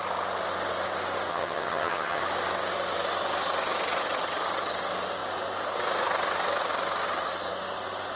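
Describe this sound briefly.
Large mobile wood chipper running under load as logs are fed into it, a loud steady mix of engine drone and grinding, with chips blowing out of its discharge chute.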